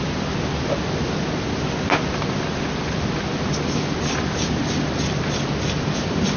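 One sharp plastic click about one and a half seconds in, as a lip balm cap comes off, then a run of about ten soft clicks, roughly three a second, as the twist base of a Lip Smacker lip balm tube is turned to wind the stick up.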